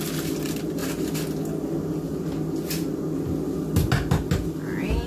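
Steady hum of an air fryer running, with a few sharp knocks and clatters about four seconds in, and a short squeak just after.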